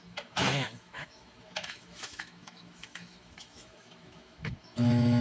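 Microwave oven: a few soft clicks as its door is shut and its controls are set, then about four and a half seconds in it starts heating with a steady electrical hum.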